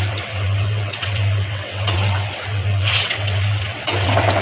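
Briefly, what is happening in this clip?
Pakoras deep-frying in hot oil in a metal kadhai, a soft steady sizzle.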